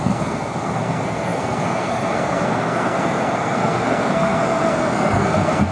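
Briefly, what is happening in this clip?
Liebherr R 926 crawler excavator working: its diesel engine running steadily under load with the hydraulics whining as the boom and bucket move, digging and slewing.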